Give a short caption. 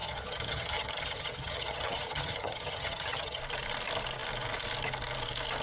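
A bicycle riding along a tarmac lane: a steady hiss of tyres on the road, with irregular clicks and rattles from the bike.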